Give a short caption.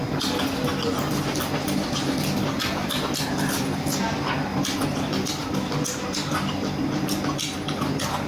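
Close-miked chewing of boiled pork intestine, a rapid run of crisp crunches and wet clicks.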